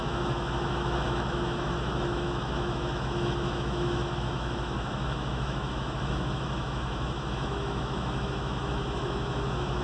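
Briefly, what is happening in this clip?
Car engine idling, a steady low hum heard inside the cabin of the stopped car.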